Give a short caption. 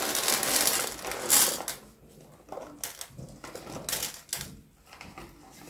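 No. 1 lead birdshot pouring from a bag into a metal tin.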